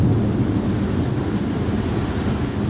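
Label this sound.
thunderstorm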